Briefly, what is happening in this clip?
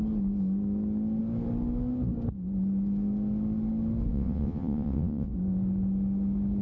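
Mitsubishi Lancer Evolution X's turbocharged four-cylinder engine accelerating hard under full throttle, heard from inside the cabin.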